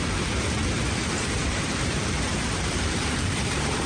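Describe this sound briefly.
Steady rain falling in a city street: a loud, even hiss with no breaks.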